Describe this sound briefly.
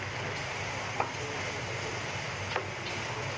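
Cooking oil heating in a non-stick frying pan, a steady hiss with scattered light ticks and pops, while a wooden chopstick dipped in it draws small bubbles as the oil comes up to frying heat.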